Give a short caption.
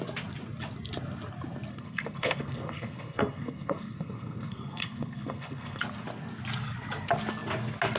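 Close-up wet eating sounds from a person eating chicken feet adobo and rice by hand: scattered short smacks and clicks of chewing and lips.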